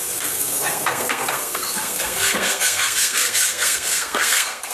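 Metal spatula scraping against steel cookware in a run of quick rasping strokes, thickest in the second half.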